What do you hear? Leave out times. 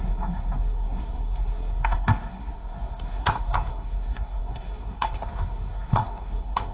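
Irregular small clicks and taps of a screwdriver and screws working on a graphics card's circuit board and cooler as it is screwed back together.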